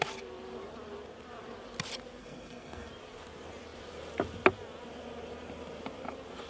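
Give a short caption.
Honey bees buzzing steadily around a hive, with scattered clicks and knocks from the hive being handled.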